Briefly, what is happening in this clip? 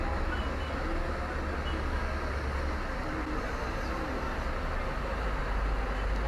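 Steady street traffic noise from the road below, a constant haze of passing cars and buses with a strong low rumble.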